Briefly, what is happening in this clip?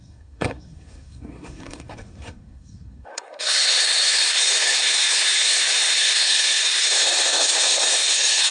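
Yard Force LM C38 cutting reel being spun backwards against its bottom blade with coarse valve-grinding paste (backlapping), a loud, steady grinding hiss.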